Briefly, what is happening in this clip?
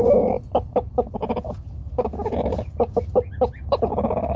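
Rooster clucking in a quick run of short low notes while sitting in a hay nest.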